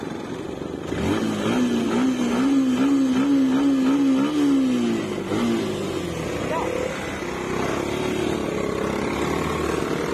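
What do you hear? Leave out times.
Motorcycle engines running at low speed on a rough dirt track.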